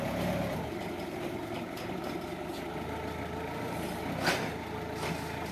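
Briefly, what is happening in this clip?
Linde forklift's engine running steadily as it drives a pallet.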